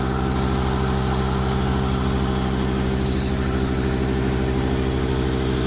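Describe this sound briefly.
An engine running steadily.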